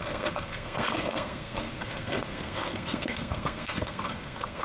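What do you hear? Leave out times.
Small cardboard box being opened by hand: the tuck flap is scraped and pulled open, with scattered light clicks and rustles.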